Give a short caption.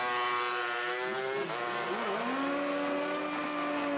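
Two-stroke drag bike engine revved high and held for a burnout.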